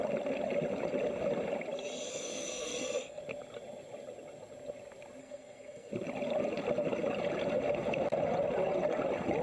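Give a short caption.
Scuba regulator breathing heard underwater.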